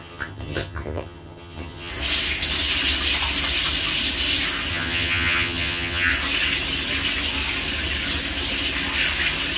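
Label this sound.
water tap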